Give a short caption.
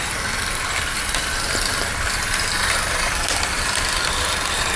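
HO-scale Franklin Mint Southern Railway Ps-4 4-6-2 model steam locomotive running slowly on the track: a faint, steady whir of its motor and gearbox, with a couple of light clicks.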